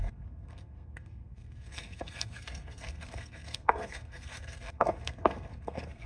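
Wooden pestle grinding and scraping hot pepper and onion against the ridged inside of an earthenware grinding bowl (asanka), with scattered gritty clicks. There are a few sharp knocks of wood on clay in the second half. A low rumble at the start cuts off abruptly under half a second in.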